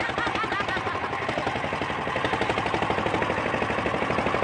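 A small wooden boat's engine running steadily underway, a fast, even chugging of firing pulses.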